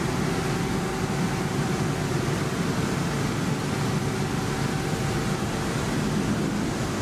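Steady machine-shop background noise from running machinery: an even, fairly loud hiss with a faint steady hum.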